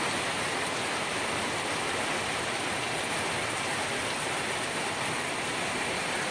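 Steady, loud rush of water, even and unbroken throughout.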